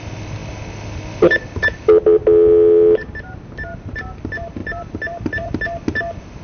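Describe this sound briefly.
Telephone line hiss.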